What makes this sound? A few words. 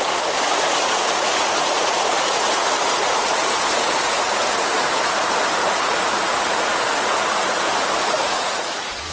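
rushing water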